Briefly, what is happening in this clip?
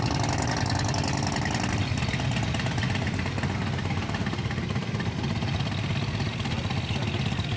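A vehicle engine idling with a steady low rumble.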